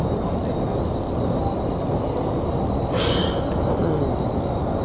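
MBTA Red Line 01800-series rapid-transit car running along the track, heard from inside the leading car: a steady rumble of wheels on rail, with a brief hiss about three seconds in.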